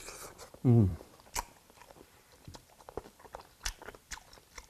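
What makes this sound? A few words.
eating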